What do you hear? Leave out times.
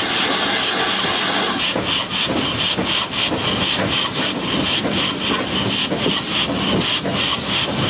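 GWR 52xx-class 2-8-0 tank engine working hard under way, heard close up from the cab side: rapid, even chuffing exhaust beats with the run of the wheels on the rails.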